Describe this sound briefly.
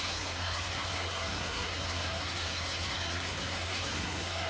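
Ducati Scrambler Urban Enduro's 803 cc air-cooled L-twin on its stock exhaust, idling steadily.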